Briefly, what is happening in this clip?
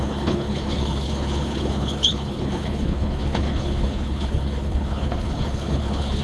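Sailing yacht under way at sea: wind buffeting the microphone and water rushing along the hull over a steady low hum, with a few short high squeaks.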